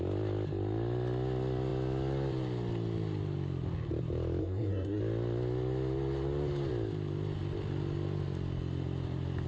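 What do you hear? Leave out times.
Race ATV engine heard from on board, revving up and falling back again and again as the rider accelerates and backs off along the trail.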